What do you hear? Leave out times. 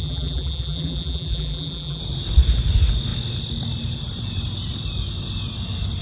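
Steady chorus of crickets and other insects, several unbroken high-pitched trills layered together.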